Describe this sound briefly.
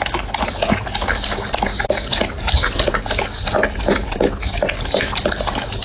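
A dog chewing and crunching food from a plate, with wet mouth smacks.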